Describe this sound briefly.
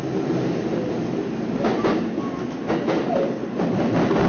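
Kintetsu electric train heard from inside its leading car, running through an underground tunnel.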